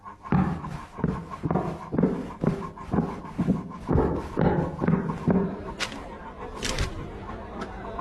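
Footsteps on a hard floor: about a dozen steady steps, roughly two a second, that stop about five seconds in. Then come two brief rustles of paper.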